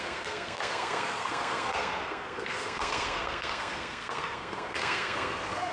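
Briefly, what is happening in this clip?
Ice hockey play: skates scraping on the ice.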